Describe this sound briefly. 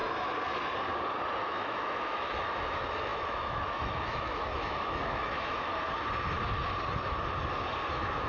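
The six Progress D-18T turbofan engines of an Antonov An-225 Mriya running at taxi power: a steady jet roar with a high-pitched whine.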